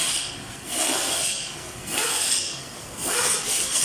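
Close rustling and rubbing noise that swells and fades about once a second.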